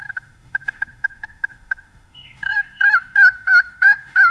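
Crystal-over-slate turkey pot call from JT Custom Calls, scratched with a wooden striker, imitating a hen: a run of short, quick notes, then a series of louder yelps about three a second.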